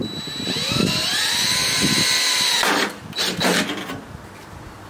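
Cordless drill-driver running a screw in. The motor winds up to a steady whine for about two and a half seconds and stops with a sharp click, then runs again briefly about a second later.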